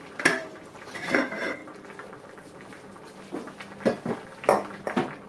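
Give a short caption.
Metal kitchen utensils and pots clinking and knocking: several separate sharp clinks with a short ring.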